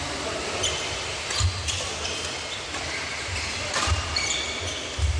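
Badminton rally: several sharp racket strikes on the shuttlecock, with short squeaks and low thuds of players moving on the court, the loudest thuds near the end.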